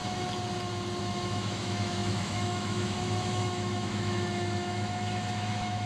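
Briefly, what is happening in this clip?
Forage harvester and tractor working a rye field: the harvester runs steadily at full load chopping and blowing crop, a constant drone with a high whine over it, and the John Deere tractor runs alongside.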